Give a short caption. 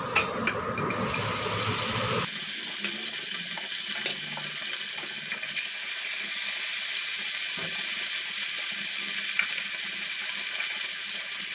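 Pieces of fish sizzling steadily as they fry in hot mustard oil in a kadai.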